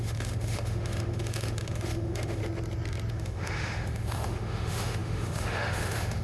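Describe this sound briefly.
Footsteps through dry grass and brush, with irregular rustling and crackling over a steady low hum.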